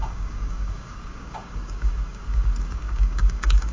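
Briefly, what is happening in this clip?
Typing on a computer keyboard: scattered, irregular keystrokes with a low rumble underneath.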